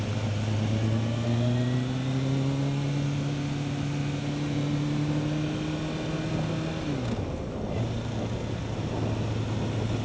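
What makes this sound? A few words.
motorcycle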